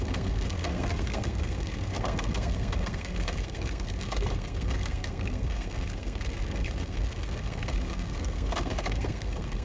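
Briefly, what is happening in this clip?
Heavy rain pattering on a vehicle's roof and windshield, heard from inside the cab, over the low rumble of the vehicle driving a wet dirt road.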